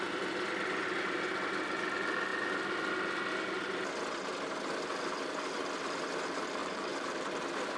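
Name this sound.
drill press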